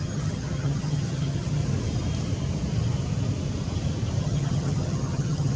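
Steady low rumble with an even hiss of outdoor background noise. Near the end a high, rapidly repeating chirring sound starts.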